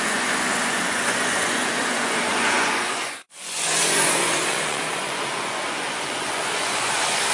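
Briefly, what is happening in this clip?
Heavy road traffic: an intercity bus's engine running with road noise as it drives past.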